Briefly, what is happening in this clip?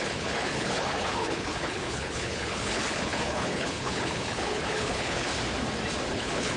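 Covered grain hopper cars of a freight train rolling past, a steady noise of wheels and cars with the clickety-clack of wheels over the rail joints.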